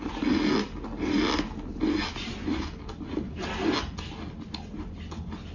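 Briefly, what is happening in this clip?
Soft, snow-like ice being bitten and chewed, heard as crisp crunches close to the mouth, with fingers scraping and breaking the ice in a plastic tub.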